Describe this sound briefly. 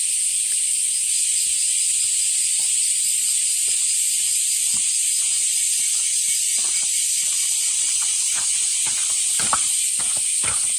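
Steady high-pitched chorus of summer insects, with a cat eating close by: many small clicks of chewing and crunching kibble and wet food off a plate.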